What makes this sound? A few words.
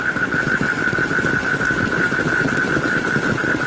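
rain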